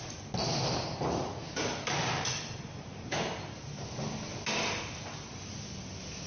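Sharp knocks and clanks from tools and parts on a Toyota 2TR engine being dismantled. About seven irregular knocks come in the first five seconds, the loudest about half a second in.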